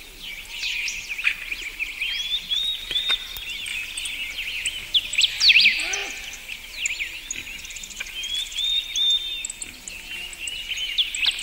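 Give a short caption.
A chorus of songbirds chirping and trilling continuously.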